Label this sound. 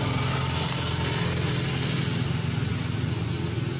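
vehicle engine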